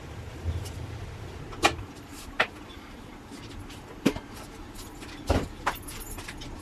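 A handful of sharp metal clinks and knocks, spread unevenly, as greens are stirred in a wok and the wok's lid is set back on.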